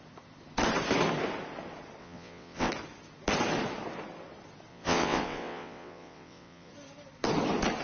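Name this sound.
fireworks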